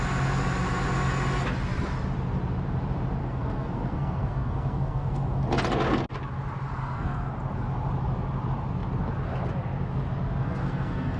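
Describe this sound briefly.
Flatbed tow truck's engine running steadily.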